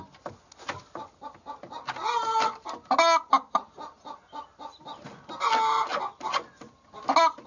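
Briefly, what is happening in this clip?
Hens clucking in a nest box.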